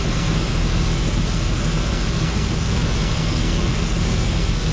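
Helicopter in flight, its engine and rotor running steadily: a loud, even drone with a steady low hum.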